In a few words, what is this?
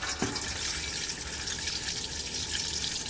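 water purifier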